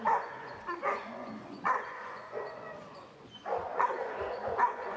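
Young Rottweilers barking in short, repeated barks, about one a second, with a brief lull about halfway through.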